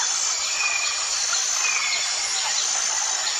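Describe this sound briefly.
Outdoor nature ambience.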